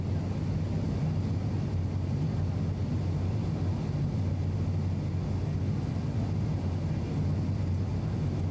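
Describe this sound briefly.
Cabin noise inside an Avro RJ100 on approach with flaps extended: the steady drone of its four Lycoming LF507 turbofan engines and the airflow, with a strong low hum.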